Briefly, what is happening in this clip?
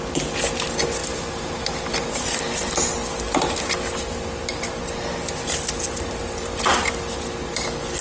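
Light metallic clicks and ticks, irregular and a few sharper than the rest, from a chain breaker tool being worked on a motorcycle cam chain, its screw turned to press a rivet pin out of a link.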